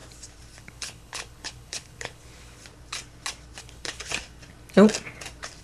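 A deck of cards being shuffled by hand: a quiet, irregular run of short card clicks and flicks, several a second.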